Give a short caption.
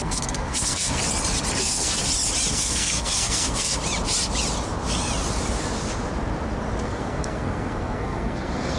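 Fishing pole being handled.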